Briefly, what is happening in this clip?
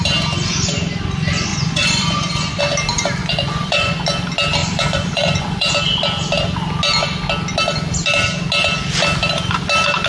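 A bell on a cow's neck clanking irregularly as the animal moves about.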